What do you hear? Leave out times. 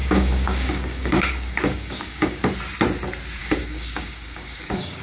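A wooden spoon stirring caramelized onion with dried apricots and raisins in an aluminium pan, with irregular scrapes and taps of the spoon against the pan.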